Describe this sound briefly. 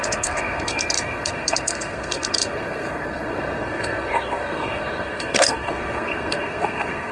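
Scoped rifle being handled: a run of sharp clicks and rattles.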